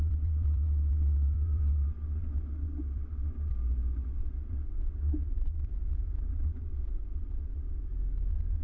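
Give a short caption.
Toyota Hilux Vigo pickup driving slowly over soft sand dunes: a heavy, steady low rumble, with a faint whine that rises and falls as the engine's revs change.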